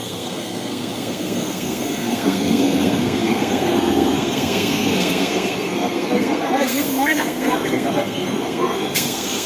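A passenger train pulling in alongside the platform: a steady rumble of wheels on the rails that grows louder about two seconds in as the coaches draw level, then runs on as the train slows. People's voices are mixed in near the end.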